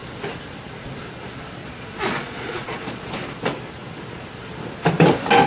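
A few faint knocks and clicks, then a quick run of louder clacks near the end.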